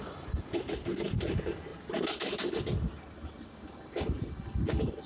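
Motorcycle tricycle's sidecar rattling as it rides: bursts of rapid clattering clicks about a second in, from two to three seconds in, and twice more near the end.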